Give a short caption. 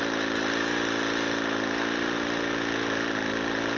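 Saito FA-90TS four-stroke flat-twin glow engine running steadily on a test stand, turning a 14x6 wooden propeller, its pitch wavering slightly.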